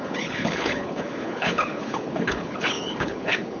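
Footsteps crunching in fresh snow as a person steps out onto snowy front steps, over a faint outdoor hush, with a few short high chirps in the background.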